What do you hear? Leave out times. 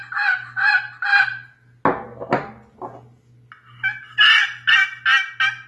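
Turkey pot call played with a walnut striker with a flatter tip.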